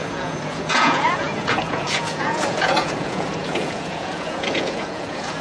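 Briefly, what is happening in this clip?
Voices of people talking in the background.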